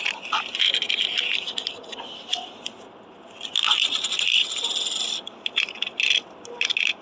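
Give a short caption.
Hard plastic clicks, rattles and scrapes of a toy disc shooter being handled and loaded with small plastic discs.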